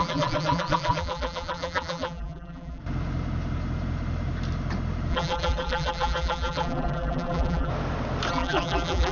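Mahindra compact tractor's diesel engine turned over by its starter in three rhythmic cranking bursts, the first and longest ending about two seconds in, without catching. A steady engine runs underneath. The engine will crank but not start, which the owner puts down to it being too frozen.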